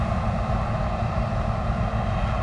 A combine harvester in the fields, harvesting the wheat.